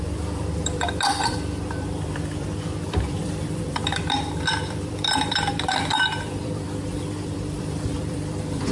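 Ice cubes dropped into a ribbed drinking glass, clinking and ringing against the glass: a couple of clinks about a second in, then a quick run of clinks around the middle as more ice falls in. A steady low hum runs underneath.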